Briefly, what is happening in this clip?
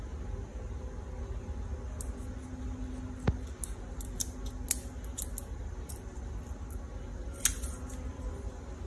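Small scissors snipping plastic drinking straws: scattered, irregular sharp snips and clicks.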